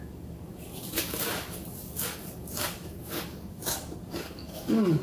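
Crunchy chewing of a bite of black-sesame rice cracker topped with stir-fried wild boar: short crisp crunches about twice a second, starting about a second in.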